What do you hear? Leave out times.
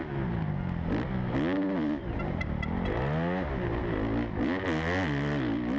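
Honda CRF motocross bike's four-stroke single-cylinder engine, heard close up from an onboard camera, revving hard and easing off over and over.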